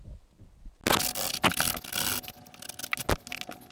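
Handling noise: a stretch of rustling and scraping after about a second of quiet, with a few sharp clicks, the last and loudest about three seconds in.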